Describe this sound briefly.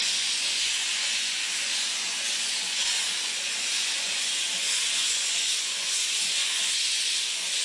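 8620-class steam locomotive hissing steadily, steam venting from around its cylinders as it pulls through the station.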